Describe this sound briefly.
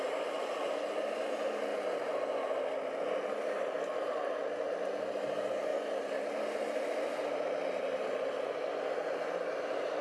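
Radio-controlled hydraulic excavator's pump and motors whirring steadily, the pitch dipping and rising again and again as the boom and bucket are worked through heavy mud.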